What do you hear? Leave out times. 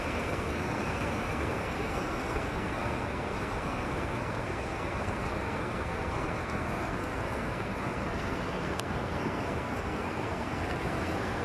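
Steady rush of water flowing past rocks along the shore, an even hiss without a break.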